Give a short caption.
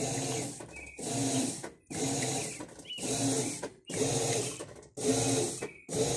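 Electrolux 12 kg top-loading washing machine agitating a load of clothes in water.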